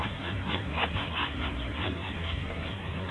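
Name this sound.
paintbrush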